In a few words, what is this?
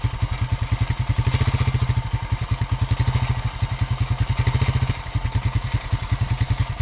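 vehicle engine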